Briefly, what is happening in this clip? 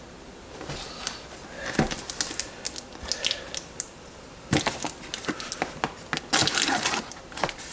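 A cardboard appliance box being handled and worked at to get it open: a string of knocks, taps and scrapes of cardboard against a glass-top stove.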